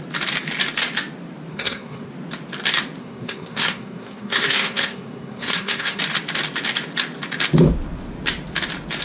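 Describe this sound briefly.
Thunderclap v3 M 3x3 speedcube being turned fast: rapid runs of clattering layer turns in bursts, broken by short pauses.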